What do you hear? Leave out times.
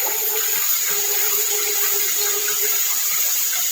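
Mountain stream flowing, an even rush of water, under a steady high-pitched insect drone. A low animal call with a steady tone sounds several times, off and on.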